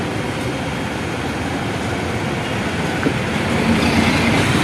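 Street traffic: a steady roadside rumble of passing vehicles, with a vehicle engine's low drone growing louder from about four seconds in.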